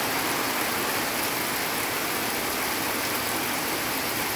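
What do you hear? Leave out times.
Heavy rain falling on hillside vegetation together with muddy runoff water rushing down a slope, making a steady, unbroken rushing noise.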